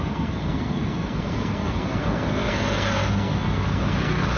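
Low, steady rumble of a motor vehicle engine running, with a hiss that swells around the middle.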